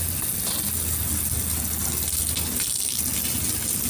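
Water spraying from a garden hose onto soil and plants, a steady hiss that swells a little about three seconds in.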